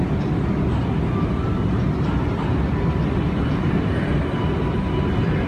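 Steady low rumble and hiss of airport terminal background noise, even in level throughout, with faint thin tones higher up.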